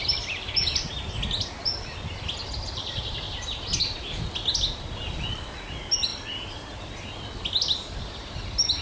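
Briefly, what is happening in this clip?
Several songbirds singing at once: short chirps, whistles and trills overlapping throughout, over a steady low rumble.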